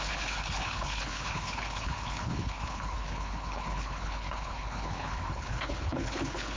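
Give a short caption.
Heavy diesel construction machinery working.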